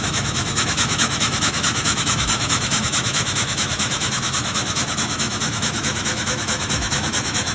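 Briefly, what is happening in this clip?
Gebr. Linck multi-blade frame saw sawing a log into boards.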